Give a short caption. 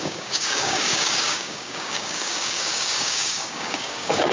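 Paint roller laying on a coat of paint in several soft, hissing strokes.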